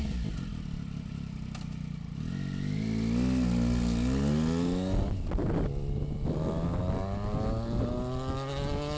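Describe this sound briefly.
Triumph Daytona 955i's three-cylinder engine through a baffled Wolf aftermarket exhaust.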